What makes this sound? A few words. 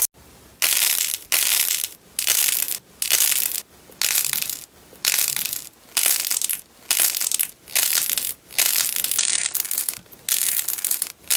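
slime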